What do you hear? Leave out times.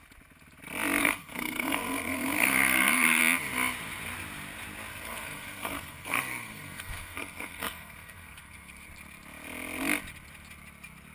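Dirt bike engine revving hard and dropping back again and again, its pitch climbing with each burst of throttle and falling as the rider rolls off, with several loud surges.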